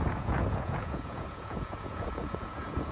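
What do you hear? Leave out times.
Hino box truck's diesel engine idling.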